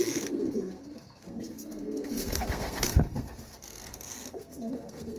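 Racing pigeons cooing throughout, with bursts of wing flapping as birds flutter up and land, and one sharp clap about three seconds in.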